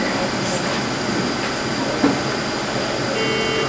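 Steady hiss of an infant incubator's air circulation and NICU equipment, with a thin high whine over it and a brief flat tone near the end.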